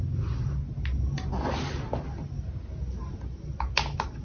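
Handling of a tablet and its cardboard packaging: a soft sliding rustle near two seconds in, then two sharp clicks close together about four seconds in as the grey-covered tablet is lifted from its box, over a steady low hum.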